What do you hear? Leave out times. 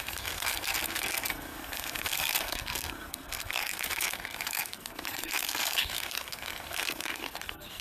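Clear plastic sleeve crinkling and rustling in irregular bursts as it is handled and wrapped around a long ratchet wrench.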